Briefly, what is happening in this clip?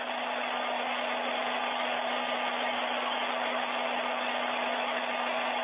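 Steady hiss of the International Space Station's cabin ventilation and equipment, with a constant low hum.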